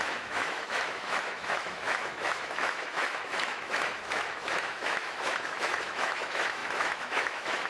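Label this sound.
audience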